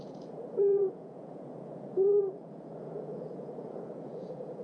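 Low, pitched hooting call repeated twice, about a second and a half apart, each hoot short and slightly arched in pitch, over a steady background hiss.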